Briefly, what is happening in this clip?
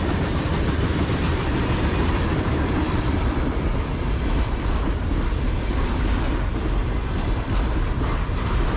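A CSX freight train rolling past close by: a steady loud rumble of wheels on rail with a continuous run of clicks from the cars going over the joints.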